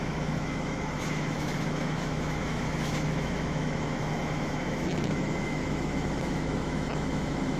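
Steady low mechanical hum, with a few faint clicks and taps.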